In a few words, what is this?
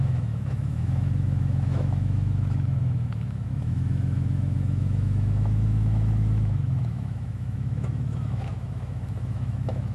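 SUV engine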